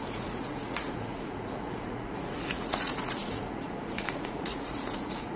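Cut-out paper flowers rustling and brushing against each other and the paper sheet as they are handled, in a few short, faint bursts, the busiest cluster about two and a half seconds in.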